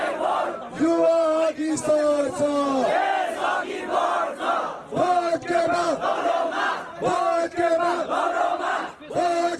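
A crowd chanting political slogans, led by a man shouting them into a handheld microphone, in short repeated shouted phrases with long held notes.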